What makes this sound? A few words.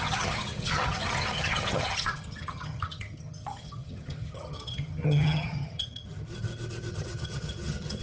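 scouring pad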